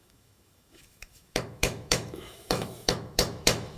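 A hand hammer knocking repeatedly on a wooden plate set into a concrete floor, where the glue-down carpet has been pulled back. There are about seven sharp strikes, starting about one and a half seconds in, at roughly three a second.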